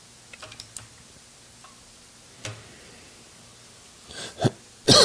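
A person clears their throat once, briefly and loudly, near the end, after a few faint clicks.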